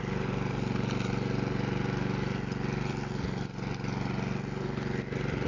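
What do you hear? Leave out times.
Walk-behind petrol rotary lawn mower, its small engine running steadily at constant speed while cutting dry grass.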